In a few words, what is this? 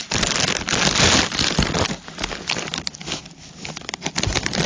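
crackling noise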